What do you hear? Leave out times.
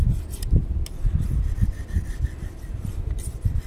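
Mora Flex knife blade scraping across a Fallkniven CC4 ceramic pocket whetstone in repeated short sharpening strokes.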